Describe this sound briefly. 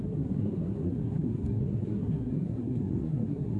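Steady low rumble inside a jet airliner's cabin: engines and wheels on the runway as the plane rolls along just after landing.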